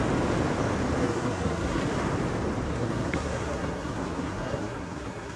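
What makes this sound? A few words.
wind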